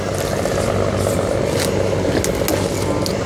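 Small boat engine running steadily with a low hum, and one sharp click about two and a half seconds in.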